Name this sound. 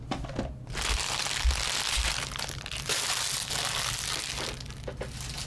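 plastic wrapping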